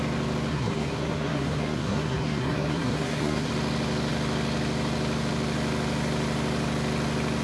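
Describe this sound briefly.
Cummins QSZ13-G3 inline six-cylinder diesel engine driving its generator, running steadily at a governed 1500 rpm under heavy load that rises from about 58% to 77% of rating. It gives a constant engine drone that holds its pitch as the load grows.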